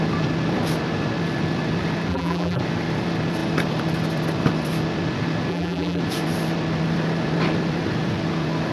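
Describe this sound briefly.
Steady low electrical hum with fan-like room noise, and faint scratches of a pencil drawing over lines on paper now and then.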